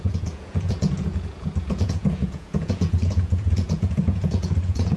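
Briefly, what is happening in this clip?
Typing on a computer keyboard: a fast, steady run of key clicks with dull thumps through the desk.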